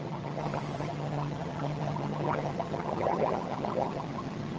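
Water bubbling and gurgling in many quick, rising blips, busiest about two and a half to three and a half seconds in, over a steady low hum.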